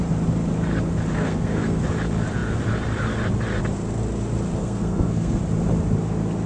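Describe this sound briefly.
A sailboat's auxiliary engine running steadily under power, with wind on the microphone and water splashing in choppy seas.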